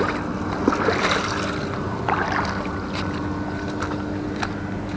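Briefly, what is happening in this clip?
Steady low hum of a running engine.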